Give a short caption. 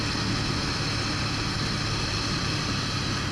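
Yamaha Raptor 350 ATV's single-cylinder four-stroke engine running steadily at an even cruise, with tyre noise from a gravel track.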